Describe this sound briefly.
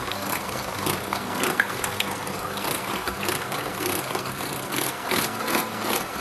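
Electric hand mixer running with its twin beaters whipping egg whites in a glass bowl.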